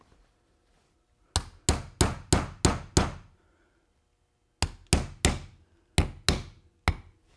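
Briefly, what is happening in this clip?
Ball-peen hammer tapping the split pins into a Hurst Competition Plus shifter's steel body.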